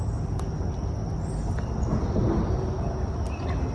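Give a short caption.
Outdoor ambience: a steady low rumble, typical of wind on the microphone, under a thin, steady high-pitched hum.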